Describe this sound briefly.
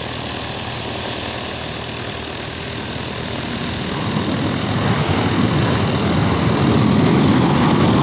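Business jet engines at takeoff power as the jet climbs away, with a high whine sliding down in pitch.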